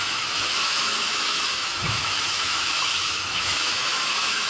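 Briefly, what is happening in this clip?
Small boat's outboard motor running fast through choppy sea under a steady rushing hiss of wake spray and wind, with the motor's faint tone underneath.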